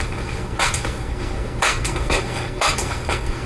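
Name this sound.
clicks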